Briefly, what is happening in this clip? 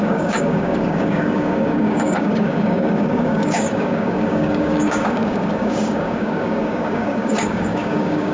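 Tatra T6A5 tram heard from the driver's cab while running at speed: a steady running hum and rumble of motors and wheels on rails.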